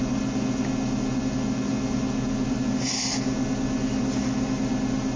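Steady low background hum, with one brief hiss a little over three seconds in.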